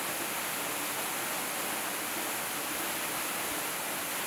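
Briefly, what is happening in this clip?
Waterfall falling onto rocks and a shallow pool: a steady, even rush of water with a strong hiss.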